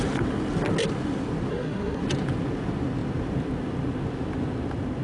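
Steady road and engine noise inside a car's cabin, tyres running on a wet road, with a few sharp clicks in the first couple of seconds.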